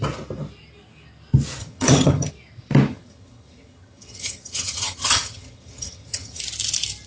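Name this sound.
knife chopping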